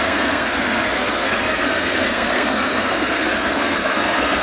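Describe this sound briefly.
Waterfall cascading down a rock face and pouring onto a person standing beneath it, heard close up as a loud, steady rushing of water.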